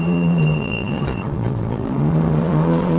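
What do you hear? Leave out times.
Mitsubishi Lancer Evolution rally car's turbocharged four-cylinder engine, heard from inside the stripped cabin, driven hard on a stage. The revs climb through each gear and fall at every shift and under braking, rising and falling over and over.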